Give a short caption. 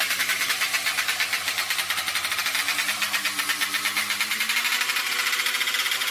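Yamaha RX-King's two-stroke single-cylinder engine running on a freshly rebuilt top end, revved so its pitch rises and falls.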